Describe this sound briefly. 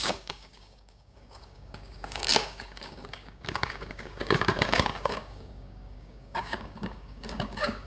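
Small paperboard box being torn open by hand and a plastic cream tube slid out of it: a series of short tearing, rustling scrapes.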